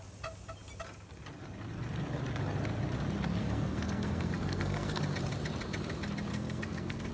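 A 5-inch gauge miniature steam train running past at track level. Regular ticks of the wheels come first, then a louder rolling rumble of wheels on the rails sets in about one and a half seconds in as the riding car passes close, with rapid ticking over the top.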